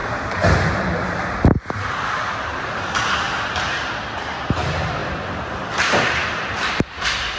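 Several sharp thuds during a team game, the loudest about two seconds in and others near the end, over a steady background din.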